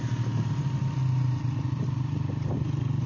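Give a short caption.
Small motorcycle engine running as it rides along a road. The engine note holds steady and shifts in pitch a few times as the speed changes.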